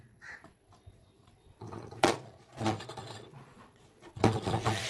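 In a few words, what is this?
angle grinder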